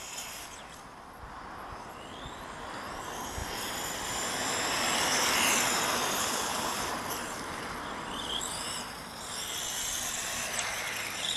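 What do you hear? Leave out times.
1/10-scale RC touring car's electric motor whining, its pitch rising and falling as the throttle is worked, with tyre noise on asphalt. It eases off several times.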